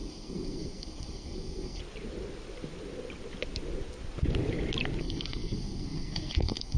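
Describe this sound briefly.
Muffled underwater water noise: a low, shifting rumble with faint scattered clicks.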